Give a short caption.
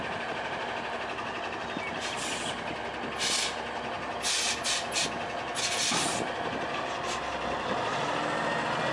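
Tandem-axle dump truck tipping a load of pit run gravel.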